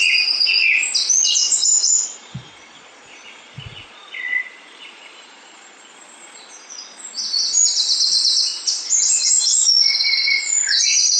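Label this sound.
bird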